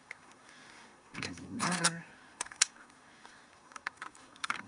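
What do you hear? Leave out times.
Small hard plastic parts of a broken toy bus clicking and clinking in the hands as they are fitted back together.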